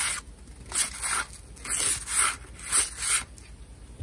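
1987 Fleer cardboard baseball cards being slid off a stack one by one. Each card gives a faint, short swish of card rubbing on card, about two a second.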